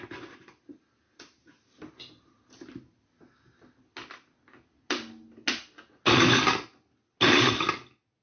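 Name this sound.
blender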